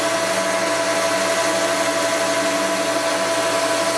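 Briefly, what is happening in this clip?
Metal lathe running while a carbide boring bar takes a finishing cut inside the bore of a 4140 steel round bar: a steady hum and whine.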